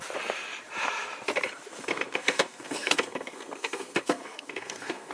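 A row of metal prayer wheels being spun by hand, giving a run of irregular knocks and clatters as they turn on their spindles.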